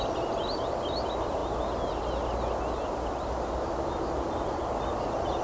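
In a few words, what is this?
songbird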